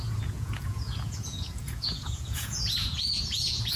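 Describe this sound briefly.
Birds chirping, in several clusters of quick high notes, over a steady low background rumble.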